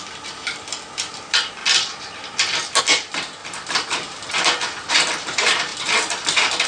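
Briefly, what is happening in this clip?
A screwdriver tightening the bolts that fix an aluminium element plate to an aluminium antenna boom.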